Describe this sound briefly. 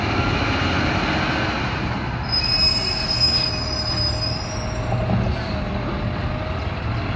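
Automated side-loading garbage truck at the curb with its diesel engine running and a wavering mechanical whine.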